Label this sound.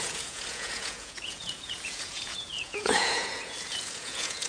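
leaves rustling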